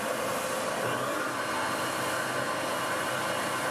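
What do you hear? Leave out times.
Haas VF-5 vertical machining center running its spindle with no cut, a steady machine hum under a loud hiss of coolant spraying from the nozzles.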